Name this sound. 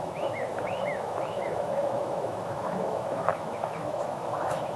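bird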